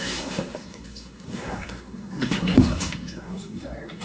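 Indistinct voices talking in a small room, with one sharp thump a little under three seconds in.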